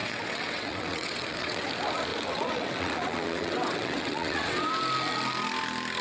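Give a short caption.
Racing kart engines running around the track, their pitch rising and falling as the karts brake and accelerate through the corners, with people talking nearby.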